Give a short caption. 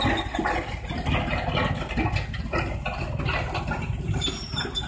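Electric-motor-driven drum wood chipper running while chipping branches: a steady machine noise full of irregular cracking and knocking as the wood is cut.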